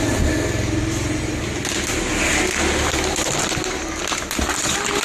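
Plastic packets of dried food crinkling and crackling as they are lifted and shifted inside a cardboard box, a quick run of sharp crackles from about one and a half seconds in, with one soft thump just under half a second in.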